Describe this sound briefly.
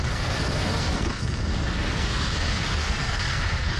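Wind buffeting the camera's microphone during a fast ski run, a steady low rumble, with the hiss of skis carving across packed snow swelling and fading with each turn.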